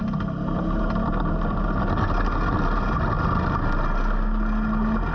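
Engines running steadily as a four-wheeler pushes a sprint car to bump-start it, heard from the car's cockpit.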